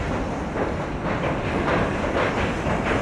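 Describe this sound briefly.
Tobu line train crossing the Sumida River railway bridge.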